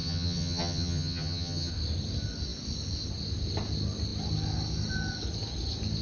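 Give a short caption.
Insects chirring steadily in a high continuous trill with a pulsing trill above it, faint.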